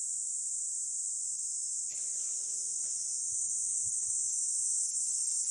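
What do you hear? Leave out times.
Steady, high-pitched buzzing chorus of summer insects.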